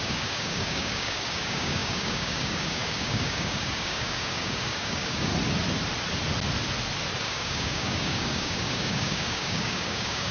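Wind buffeting an outdoor nest-camera microphone high in a tree: a steady rushing hiss with low rumbling gusts that swell and fade every second or two.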